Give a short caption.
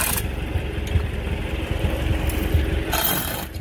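Hand chain hoist being worked in repeated pulls.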